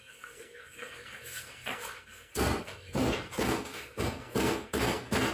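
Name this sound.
knife chopping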